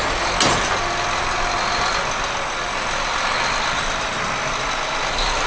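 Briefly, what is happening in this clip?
Grain cart auger unloading shelled corn into a grain trailer, with the John Deere tractor pulling the cart running alongside.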